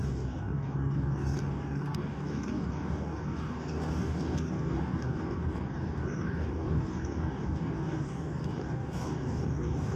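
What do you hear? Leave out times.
Engine and road noise of a moving passenger jeepney heard from inside the crowded cabin: a steady low drone that shifts in pitch a few times as it changes speed.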